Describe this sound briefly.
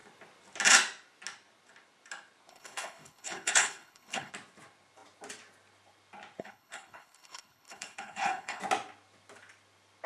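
Small metal mounting screws and nuts clicking and rattling against a motherboard and its backplate as they are fitted through the holes around the CPU socket. Irregular taps and scrapes.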